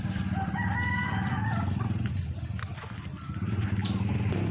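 A rooster crowing about a second in, over a steady low rumble, with a few faint high bird chirps later.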